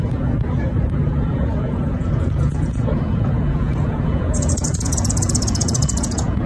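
Steady low outdoor rumble. About four and a half seconds in, a high, rapid pulsing trill lasts about two seconds.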